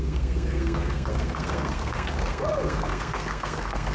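A quiet pause: faint room noise in a large hall, with a few faint, brief voice sounds.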